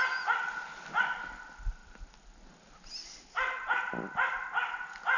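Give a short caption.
Tree-barking hunting dog bay-barking at a treed capercaillie hen.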